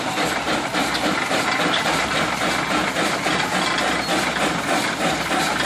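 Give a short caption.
112-year-old steam traction engine pulling a weighted drag.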